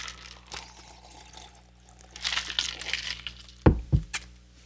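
Drinking from a cup, with sips and liquid sounds in the mouth, then two low thumps about four seconds in as the cup is set down.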